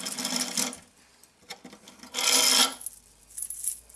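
Grandfather clock weight chains rattling and jangling as they slide through the seat board while the movement is pulled out of the case. There are two runs of jangling, one at the start and a shorter one about two and a half seconds in, followed by a few light clinks.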